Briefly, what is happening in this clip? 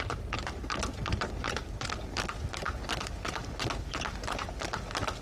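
Horse-drawn cart on the move: hooves clip-clopping and the wagon rattling in a steady, rapid clatter of sharp knocks over a low rumble.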